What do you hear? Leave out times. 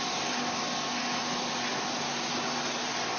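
NJP-400C/800C automatic capsule filling machine running: a steady hum and hiss.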